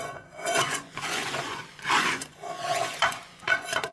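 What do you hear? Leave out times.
A utensil stirring and scraping in a pan.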